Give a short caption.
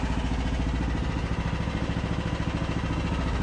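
AGT DM12-C mini excavator's engine idling steadily.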